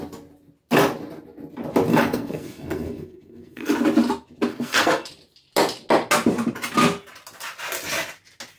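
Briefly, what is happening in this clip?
Plastic packaging rustling and crinkling as vacuum cleaner accessories are unwrapped, with irregular clatters and knocks of hard plastic parts being handled and set down.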